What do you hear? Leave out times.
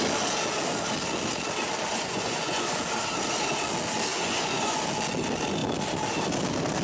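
Amtrak Acela high-speed electric trainset passing through a station at speed.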